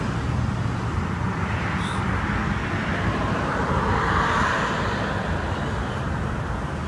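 Distant road traffic: a steady rumble with a passing car swelling up about three and a half to four and a half seconds in.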